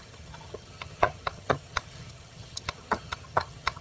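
Adhesive stencil transfer being picked at and peeled off a glass pane by fingernails: faint, scattered clicks and ticks, starting about half a second in and coming more often near the end.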